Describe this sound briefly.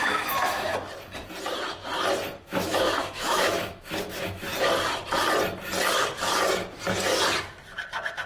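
Metal file stroked back and forth along the edge of a guitar fingerboard, bevelling the ends of the frets.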